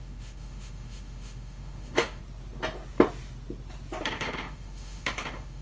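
Pencil on paper during a sketch: soft scratchy strokes, with three sharp taps from about two seconds in and a couple of short bursts of scratching near the end.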